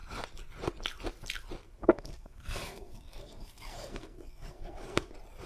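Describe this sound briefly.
Frozen ice mixed with passion fruit being bitten and chewed close to a clip-on microphone: a dense, continuous run of crisp crunches and crackles.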